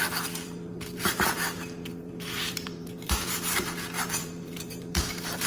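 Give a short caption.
Pork belly sizzling as it deep-fries in hot oil in a wok.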